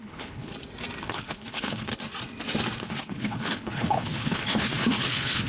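Clear plastic wrapping being pulled off a cardboard box and crumpled: a dense crackling and rustling that gets louder over the last couple of seconds.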